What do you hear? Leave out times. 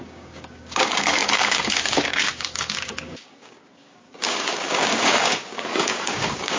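Food packaging being handled: crinkling, rustling and clattering as boxes and packets are taken out and set down.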